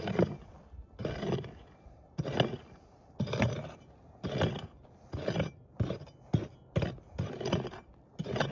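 Prospector's pick striking and scraping into stony gravel soil, about once a second, with small stones clinking: digging out a metal detector target.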